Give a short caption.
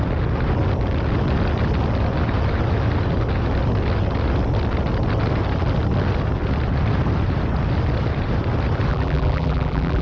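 Jet ski running at high speed, around 40 mph, its engine and hull noise on the water mixed with loud, steady wind buffeting on the microphone.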